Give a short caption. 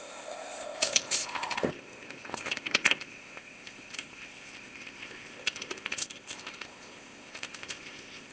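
Irregular sharp metallic clinks and rattles of wheel bolts and a hand tool as a road wheel is hung back on the hub and its bolts are started.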